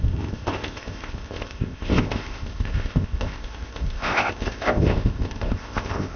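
Mountain bike riding down a rough trail: a steady rumble of tyres on the ground with irregular knocks and rattles from the bike over bumps.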